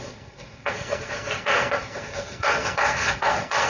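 Chalk scratching and tapping on a chalkboard in short strokes as words are written, starting about half a second in.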